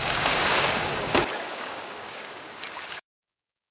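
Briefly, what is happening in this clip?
Choppy water washing against a shore of loose slate, with scattered clicks of small stones shifting under a hedgehog's feet.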